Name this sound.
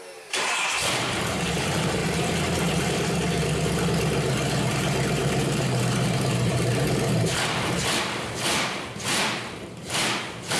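V8 engine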